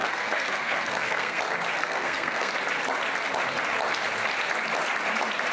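Audience applause: dense, steady clapping with no break.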